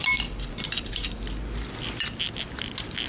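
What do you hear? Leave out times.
Knives and forks clinking and scraping on dinner plates as food is cut. Many light ticks run throughout.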